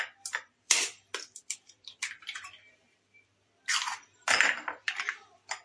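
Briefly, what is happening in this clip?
Eggs being cracked open with a metal fork over a glass mixing bowl: clusters of short taps and clinks of the fork against eggshell and glass, with pauses between.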